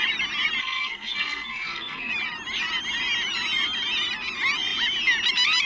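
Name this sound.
animal calls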